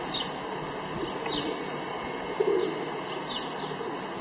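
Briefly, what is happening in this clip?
Birds chirping over a steady outdoor background.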